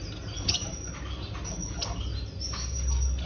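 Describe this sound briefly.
Finch nestlings cheeping: many short, high squeaky calls in quick succession.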